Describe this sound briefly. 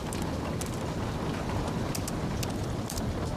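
Soft typing on a low-profile keyboard over a steady hiss of light rain, with scattered sharp crackles of a fire, some of them loud.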